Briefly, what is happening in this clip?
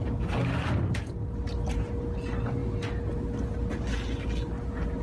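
Large flexible plastic suction hoses being handled and laid over a galvanized steel tank.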